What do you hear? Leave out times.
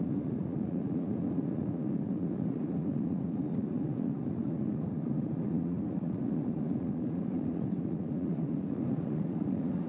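Airbus A320-232 cabin noise during the climb after takeoff: its IAE V2500 turbofans and the rushing air make a steady, low, even rumble heard from a seat beside the wing.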